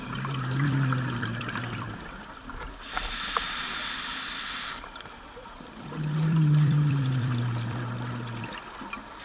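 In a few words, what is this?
scuba regulator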